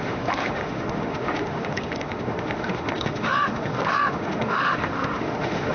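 Beaver gnawing and chewing poplar bark, with irregular crunching clicks throughout. About three and a half seconds in, waterfowl give a quick run of about five short calls.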